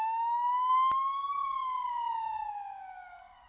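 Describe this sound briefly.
Emergency-vehicle sirens drawing near along a street.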